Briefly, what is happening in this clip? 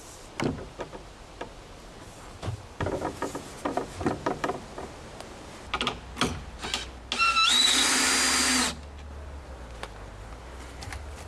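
Heavy wooden beams knocked, shifted and clunked into place by hand, a run of irregular knocks and scrapes.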